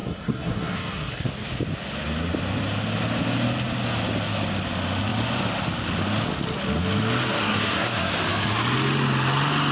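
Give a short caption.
Off-road 4x4 engine revving up and down repeatedly as the vehicle pushes through mud, with its wheels churning. The revs climb and hold high.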